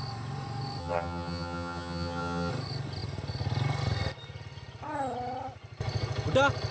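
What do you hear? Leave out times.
Motorcycle engine running steadily at a low idle.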